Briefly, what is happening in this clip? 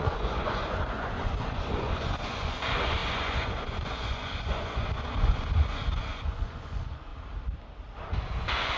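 Launch-pad ambience.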